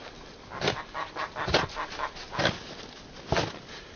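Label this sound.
snow shovel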